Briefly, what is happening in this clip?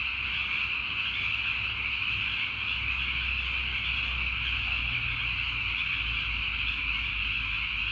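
Dense, steady chorus of tree frogs calling at dusk, an unbroken high-pitched wall of calls with no pauses, over a faint low hum.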